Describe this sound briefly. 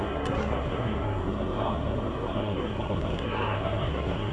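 Large coach bus idling: a steady low engine rumble, with faint distant voices behind it.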